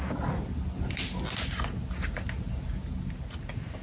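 A hardback picture book being handled and opened: a few sharp clicks and paper scrapes between about one and two and a half seconds in, over a steady low rumble.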